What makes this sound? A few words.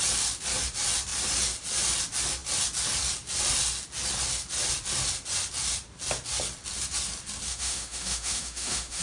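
paint roller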